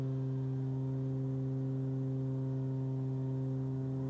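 Steady, even drone of a Cessna 340's twin piston engines and propellers at climb power, heard inside the cabin as a low hum with overtones.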